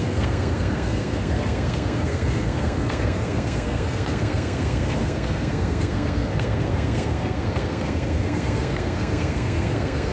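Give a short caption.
Steady low rumble of wind and handling noise on a handheld camera's microphone carried at a walk, with a few faint ticks now and then.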